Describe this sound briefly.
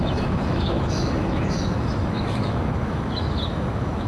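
Outdoor ambience.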